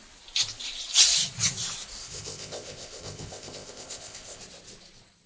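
Orange crayon scribbling on paper in quick, even back-and-forth strokes while colouring in an area, stopping about four and a half seconds in.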